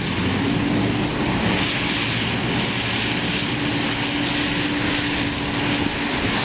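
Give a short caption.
Tractor engine running steadily.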